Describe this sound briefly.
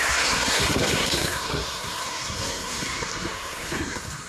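Brushless RC rock crawler driving over loose quarry rock, stones crunching and clattering under its tyres.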